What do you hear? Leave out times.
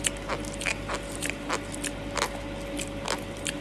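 A piglet chewing and smacking its mouth.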